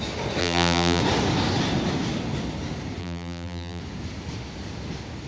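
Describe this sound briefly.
Indian Railways covered goods wagons rolling past, their steel wheels rumbling and clacking over the rails with faint squeals.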